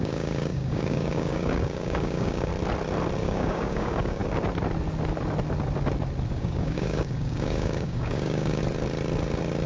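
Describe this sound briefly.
Racing lawn mower's engine running hard, recorded on board.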